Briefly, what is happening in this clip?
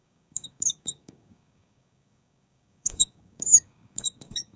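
Marker squeaking on a glass lightboard as an equation is written out. Short, high squeaks come in runs.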